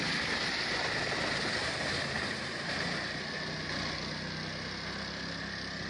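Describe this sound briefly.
Engine of a Borus SCOUT-Pro XL tracked amphibious all-terrain vehicle running steadily.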